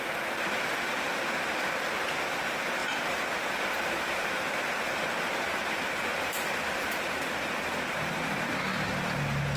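Steady hiss of background noise with two faint clicks. A low sound builds near the end.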